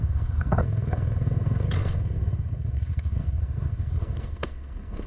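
KTM 250 EXC two-stroke dirt bike engine running at low throttle on a slippery trail, its sound fading off near the end, with a few sharp knocks and rattles from the bike.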